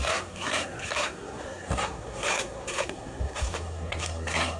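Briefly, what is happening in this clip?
A fresh coconut half being grated by hand.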